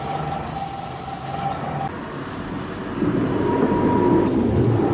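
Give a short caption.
Airbrush spraying yellow paint onto a diecast model car body, its air hissing in many short bursts as the trigger is pressed and released.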